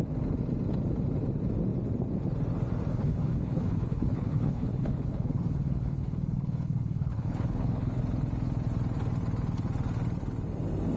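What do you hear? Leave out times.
A motor vehicle's engine running steadily under a low rumble of wind on the microphone.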